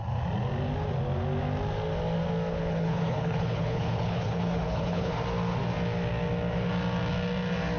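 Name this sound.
car engine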